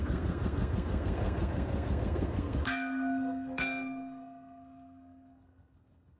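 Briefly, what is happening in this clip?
A borewell drilling rig's engine runs steadily and stops abruptly.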